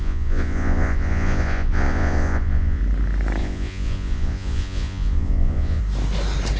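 A kitten purring steadily.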